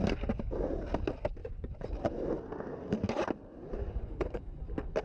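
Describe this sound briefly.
Skateboard wheels rolling over concrete with a steady rumble, broken many times by sharp clacks and knocks of the board.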